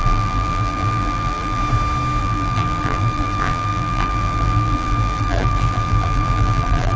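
Printrbot 3D printer running, its stepper motors giving a steady high whine, with a few light clicks and ticks over it.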